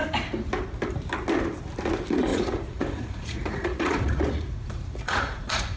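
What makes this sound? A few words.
handling noise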